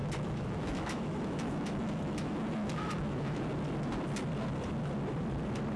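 Train running along jointed track: a steady low rumble with sharp wheel clicks over the rail joints, every half second to a second.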